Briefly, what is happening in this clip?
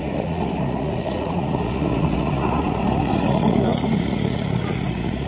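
Kymco MXU 400 4x4 quad's single-cylinder engine revving up and down as it drifts on gravel, its pitch rising and falling repeatedly.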